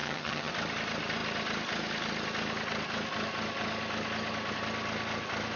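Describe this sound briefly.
John Deere 350B crawler dozer's engine idling steadily, just fired up after sitting all winter.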